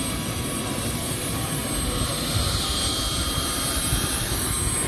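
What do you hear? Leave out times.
Bell 206 JetRanger helicopter's turbine engine running on the landing pad: a steady rushing noise with a thin high whine.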